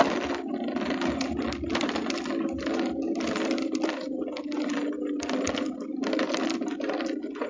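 Outdoor ambience mangled by the Lenovo Mirage VR camera's built-in noise cancellation: a steady low hum with irregular clicks and crackles, the higher sound chopping in and out.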